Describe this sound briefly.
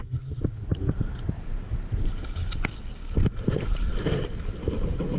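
A hooked catfish splashing and thrashing at the water's surface on the line, with scattered sharp knocks and clicks.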